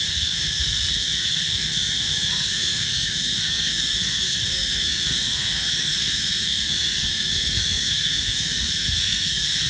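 Steady, high-pitched chorus of insects droning without a break, over a low, uneven rumble.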